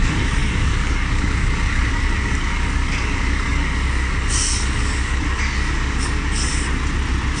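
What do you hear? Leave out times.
Weichai diesel engine of a KAT 3604 four-wheel-drive tractor running steadily as it creeps along a flatbed truck deck. Several short hisses break in over it.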